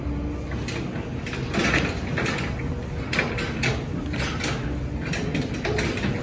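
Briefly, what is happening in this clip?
Construction-site noise: a steady low machine rumble with scattered knocks and clanks.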